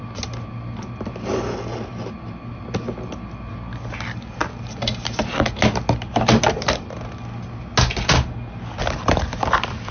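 Paper trimmer and a glossy sticker sheet being handled during a cut: a brief rustle, then a string of sharp clicks, taps and crinkles of stiff paper against the plastic trimmer, with a short scratchy burst near the end.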